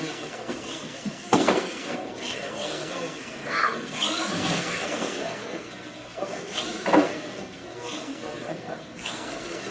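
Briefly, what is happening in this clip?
Radio-controlled monster truck running and jumping, its motor whining up and down in pitch with the throttle.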